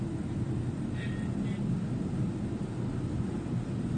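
Truck cab interior noise while driving: a steady low rumble of engine and road noise.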